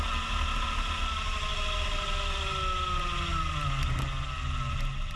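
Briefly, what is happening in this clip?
Rotax Junior Max two-stroke kart engine running.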